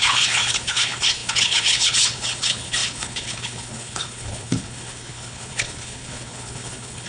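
The fine plastic tip of a craft-glue bottle scrapes and rubs over cardstock in quick strokes as glue is laid on for about three seconds. A few light clicks and a soft knock follow as the bottle and paper piece are handled.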